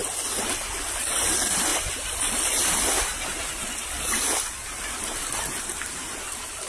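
Small waves lapping and washing against the rocks at the water's edge, swelling and easing every couple of seconds.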